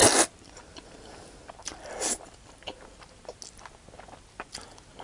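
A person slurps spicy instant ramen noodles, with one long slurp just after the start and a shorter one about two seconds in. Soft chewing and small mouth clicks fill the gaps between them.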